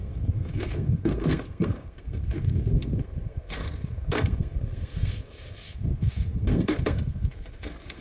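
A folding camp table being unfolded and set up: a dozen or so sharp clicks, knocks and clatters of its legs and frame, spread through the whole time, over a low rumble.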